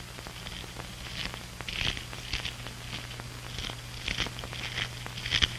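Mountain pine beetle chewing in pine wood, amplified: faint irregular crunching clicks and short crackles over a steady low hum.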